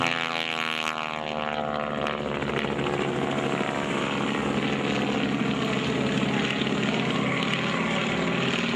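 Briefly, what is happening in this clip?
Stearman PT-17 biplane's seven-cylinder radial engine and propeller droning through aerobatic manoeuvres.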